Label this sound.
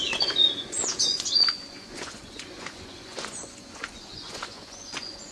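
footsteps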